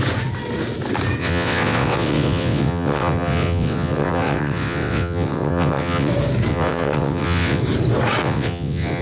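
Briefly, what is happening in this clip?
Dry charcoal chunks crushed and crumbled by hand into dusty powder: a run of irregular gritty crunches and crackles, with a steady low hum underneath.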